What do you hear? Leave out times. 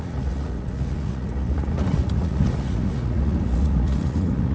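A car driving.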